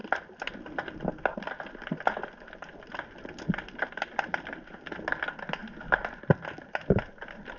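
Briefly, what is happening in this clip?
Underwater ambience picked up by a submerged camera: a dense, irregular crackle of many sharp clicks, with a faint steady hiss underneath.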